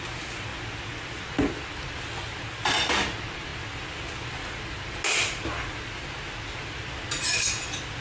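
Kitchenware clinking and knocking on the counter and stove: a sharp knock, a quick double clink, a louder clank, then a short rattle near the end.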